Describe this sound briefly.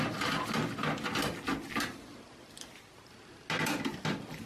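Small metal clicks, clinks and rattles from a screwdriver taking out motherboard screws, and from the screws, tool and board being handled against a steel desktop PC case. The noises come irregularly, with a couple of short lulls.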